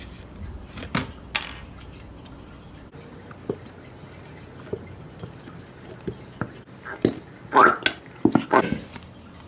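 Plastic bottle of PVA glue being handled and squeezed as the glue pours into a plastic tub: scattered light clicks and taps, then, about seven seconds in, a short run of loud squelching sputters as air forces through the thick glue at the end of the pour.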